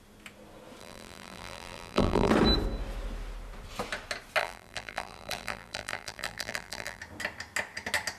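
A single heavy clunk about one and a half seconds in as the electric kettle is set down on the kitchen counter, then a run of small irregular clicks and taps from a tea container and a drinking glass being handled while a Herbalife tea is made.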